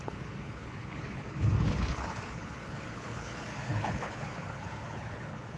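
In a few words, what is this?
car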